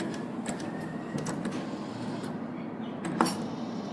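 Claw machine mechanism at work: scattered clicks over a steady background hum, with one sharp clack about three and a half seconds in as the claw comes down on the plush prizes.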